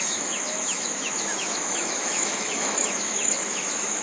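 Insects chirping: a steady high-pitched shrill with a quicker train of short repeating chirps running through it.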